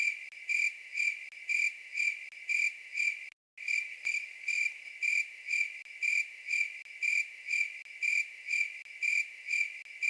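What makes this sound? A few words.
cricket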